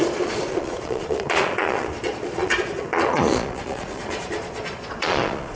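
Chalk scratching and tapping on a blackboard while writing, in a few separate strokes, the strongest about one and a half seconds in, around three and a half seconds in, and near the end.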